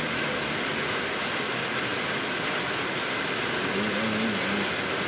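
Steady hiss of falling rain, with a short low murmur about four seconds in.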